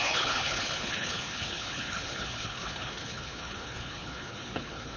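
Broccoli and mushroom stir-fry sizzling in a frying pan, a steady hiss that slowly dies down.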